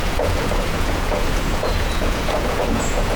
Storm, Malvern, UK
A real-time experience of a storm front that crossed England from the south, the right side of the sound image. The recorder was inside my garage with the metal door open in the horizontal position catching the rain drops. I can be heard in the first moments frantically sweeping out the flood water flowing down the drive from the road above. This is unashamedly a long recording providing the true experience of a long event.
The recorder and microphones were on a chair up under the door to avoid the gusty rain and protected inside a rucksack. The mics were in my home made faux fur wind shield. I used a MixPre 6 II with 2 sennheiser MKH 8020s.